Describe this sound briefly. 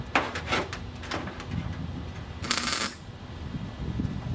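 MIG welder laying short tack welds on thin car-body sheet metal.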